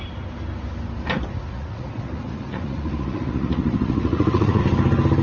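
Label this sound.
motorcycle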